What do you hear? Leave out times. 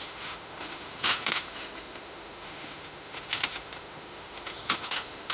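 Metal clinks and clacks of a Bushbox XL folding pocket stove being handled, unfolded and set on the ground. The sharp strikes come scattered.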